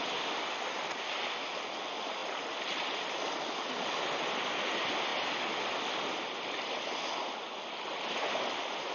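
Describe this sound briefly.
Baltic Sea surf.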